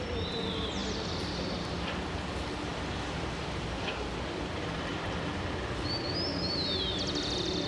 Cra., Suba, Bogotá, Colombia - Soundscape Conjunto Mirador de Suba (balcony)
In the present soudscape that belongs to the balcony of a building, we found -Tonic or Fundamental Sounds-: trafic in morning hours (10:00 a.m.) formed by cars, motorcycles and buses that cross the puddles of the streets; we heard this atmosphere so dark and melancholic that happens when it stops raining it mixes with the repetitive construction sound, and this urban sounds set and the cold wind contrast with the sound signals: the vigorous energy of birdsong and the hits against the ground of metal tools.
Because we are from a perspective a little away of the street, we can find certain sound marks: we perceive voices almost whispered and people behind the balcony, also it's possible to filter someone sweeping.
All this indentifies that we are recording a city soundscape, but from a residential. I consider that in itself, all of the city scape with the construction and the whistles of birds are too a sound mark of the place.
This was recorded with a cellphone.
Región Andina, Colombia, 17 May